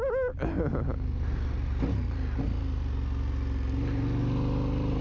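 KTM 1190 Adventure's V-twin with a full aftermarket exhaust, running steadily at low revs, then pulling with the revs climbing near the end.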